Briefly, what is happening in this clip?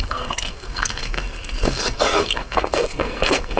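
A person biting and chewing a whole cooked octopus, an irregular run of short clicks and smacks of mouth and flesh with no break.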